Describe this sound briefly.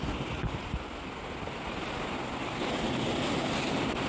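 Small waves washing and foaming over rocks along the shore, with wind on the microphone.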